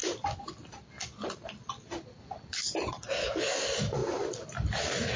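A person chewing a mouthful of rice and pork curry eaten by hand, close to the microphone. Small scattered mouth clicks come first, then louder, steadier chewing from about halfway through.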